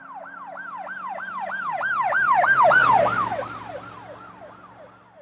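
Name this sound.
siren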